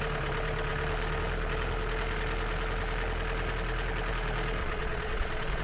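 Four-wheel-drive jeep's engine running loud and steady as it climbs a rough, rocky off-road track, with a steady whine held over it.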